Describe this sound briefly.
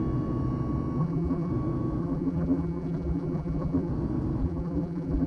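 Steady cabin drone of a Boeing 737 MAX's CFM LEAP-1B engines during the climb after takeoff, heard from a window seat beside the engine, with a faint whine above the low rumble.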